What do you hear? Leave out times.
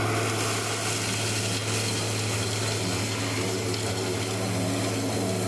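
Vacuum excavation truck running, air rushing up its suction tube: a loud, steady hiss over a constant low drone.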